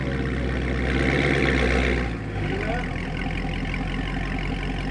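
Dodge Charger Scat Pack's V8 through a Corsa Extreme cat-back exhaust idling just after start-up. It runs louder and higher for about two seconds, then settles at about two and a half seconds into a lower, steady idle.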